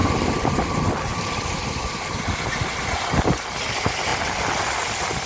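Small waves washing in and out over a sandy beach, with wind gusting on the microphone and a few sharp buffets about three and a half and four seconds in.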